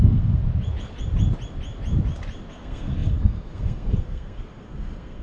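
A bird calling a fast run of short, repeated falling notes, about five a second, that start about half a second in and grow slower and fainter toward the end. Low gusts of wind rumble on the microphone and are louder than the bird.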